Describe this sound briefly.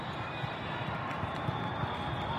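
Din of a busy indoor volleyball hall: many voices of players and spectators from several courts, short sneaker squeaks on the sport court, and sharp smacks of the volleyball.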